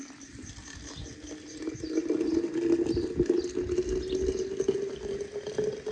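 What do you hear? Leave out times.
Water poured from a kettle into a tall glass bottle, its pitch rising steadily as the bottle fills.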